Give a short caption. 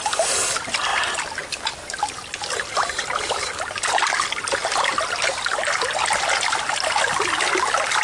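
Shallow river water trickling and lapping, swelling and easing, with many scattered short clicks through it.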